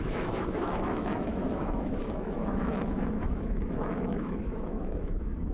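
MiG-17F's Klimov VK-1F turbojet heard from the ground as the jet flies overhead: loud, steady jet noise that swells and eases slightly.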